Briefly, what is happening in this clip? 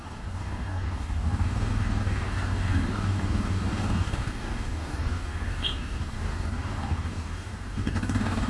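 Busy street traffic, led by the small engines of auto-rickshaws (tuk-tuks) running close by along with cars, as a steady loud rumble that swells for a stretch late on.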